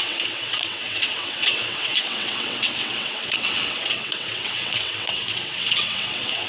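Badminton rackets striking a feather shuttlecock in a rally: a series of sharp cracks about once every half second to a second, the sharpest about three seconds in.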